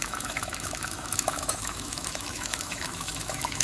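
An egg frying in hot oil in a nonstick pan: steady sizzling with scattered small crackles and pops.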